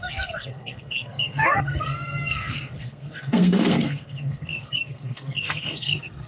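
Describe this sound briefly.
Francolin chicks peeping: many short, high chirps throughout.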